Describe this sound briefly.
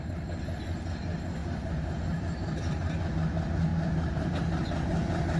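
Diesel locomotive hauling a loaded goods train approaches and passes.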